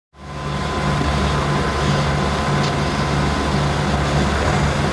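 Steady low mechanical drone of a South Shore electric passenger train standing in the shop yard, with a faint steady whine above it. It cuts in abruptly just after the start.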